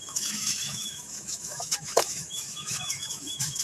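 A lump of dry red sand crumbled and broken apart by bare hands: a gritty rustle of falling grains, with a sharp crack at the start and another about halfway through.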